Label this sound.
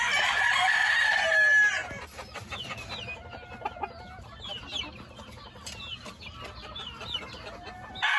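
rooster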